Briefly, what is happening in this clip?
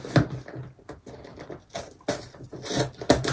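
A knife slitting the packing tape on a small cardboard box: short, irregular scraping and tearing strokes with a few sharp clicks, stopping and starting.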